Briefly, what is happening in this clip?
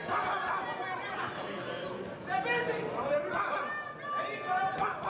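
Spectators shouting and chattering at ringside during an amateur boxing bout, many voices overlapping.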